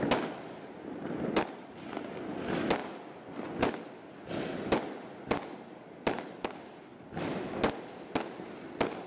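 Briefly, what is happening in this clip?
Fireworks going off.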